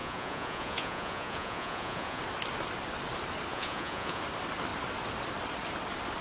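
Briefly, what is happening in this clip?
Steady rain falling: a constant hiss with many small drop ticks scattered through it, and a few louder single drop hits standing out.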